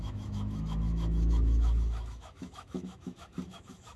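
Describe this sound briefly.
A hand tool working a rosewood axe handle: fast, repeated strokes scraping across the wood.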